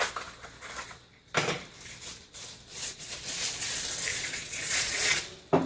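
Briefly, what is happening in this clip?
Small microscope parts handled and set down on a desktop: scattered light knocks and clicks.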